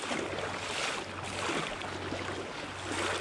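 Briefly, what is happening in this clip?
Shallow seawater sloshing and splashing in repeated soft strokes as someone wades toward shore, with small surf and wind buffeting the microphone.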